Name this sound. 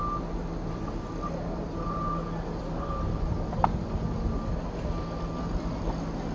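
reversing alarm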